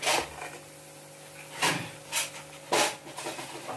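A ladle knocking and clacking against a kadhai about five times, the loudest knock near three seconds in, as malpua batter is ladled into hot oil for frying. A steady low hum runs underneath.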